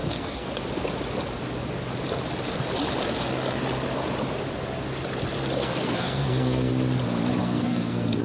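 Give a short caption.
Wind and waves washing at the shoreline, a steady rushing noise.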